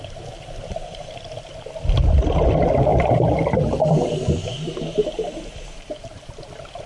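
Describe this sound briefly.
Scuba breathing through a regulator, heard underwater.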